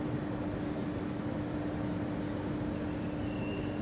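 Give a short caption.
Singapore MRT Circle Line train running through a tunnel, heard from inside the car: a steady rumble of wheels and rails with a steady electric hum underneath.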